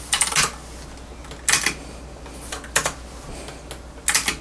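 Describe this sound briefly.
Computer keyboard keys tapped in short, irregular clusters of clicks, with a steady low fan hum underneath.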